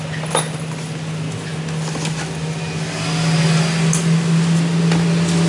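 A steady low hum that grows louder toward the end, with a few light knocks as a Makita M2400B cut-off saw is lifted out of its cardboard carton and set down on a wooden table.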